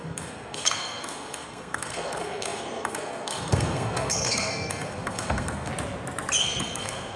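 Table tennis rally: sharp clicks of the ball off the bats and the table, several with a short ringing ping, at an uneven rhythm, with a couple of low thuds near the middle.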